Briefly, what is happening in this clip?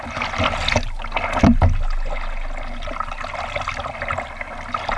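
Water lapping and gurgling against a kayak's hull, with irregular low slaps of small waves striking the bow.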